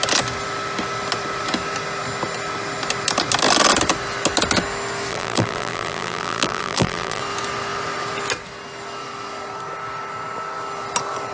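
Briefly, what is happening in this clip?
Vacuum cleaner running steadily with its hose nozzle in a car's cabin air filter housing, cleaning out debris. Many sharp clicks and rattles as bits are sucked up and the nozzle knocks against plastic.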